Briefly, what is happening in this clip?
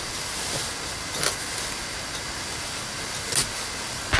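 A few faint, scattered clicks and taps from a plastic set square and pencils being handled on a desk; the sharpest click comes late.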